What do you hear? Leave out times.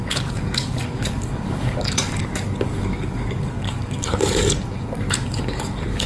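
Close-up chewing and mouth sounds of someone eating beef and noodles: irregular wet clicks and smacks.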